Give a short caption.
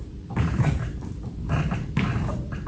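Hands and trainers patting on a wooden sports-hall floor as a man walks on all fours in a bear walk.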